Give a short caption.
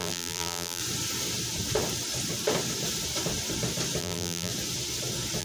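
Onions and garlic sizzling as they fry in a nonstick pot, while a spatula stirs them, scraping and knocking against the pot again and again.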